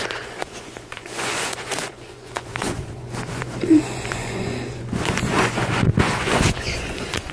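Handling noise from the phone: fabric and plush rubbing and brushing against the microphone, with scattered knocks and clicks and a louder thump about five and a half seconds in.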